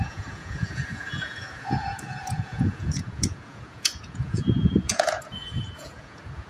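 Hands handling the opened mechanism of an Usha sewing machine while picking out jammed thread: irregular low knocks and rubbing, with a few sharp clicks in the middle. A faint steady horn-like tone sounds briefly at the start and again about one and a half seconds in.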